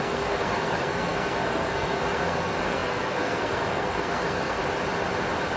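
Steady cockpit background noise in a Boeing 737 Classic full flight simulator during a climb: an even rushing hiss with a constant hum underneath.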